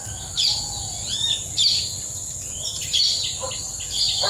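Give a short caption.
Birds chirping and calling over a steady high-pitched insect drone.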